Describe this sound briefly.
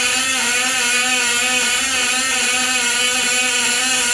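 Robotic MIG welding arc on aluminium, a steady buzzing tone with a crackling hiss, as the torch runs a seam on a radiator.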